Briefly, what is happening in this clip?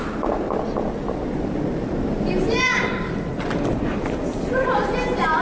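Hall ambience of an indoor curling arena: a steady hiss.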